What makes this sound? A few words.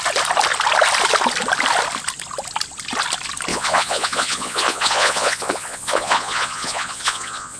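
water splashing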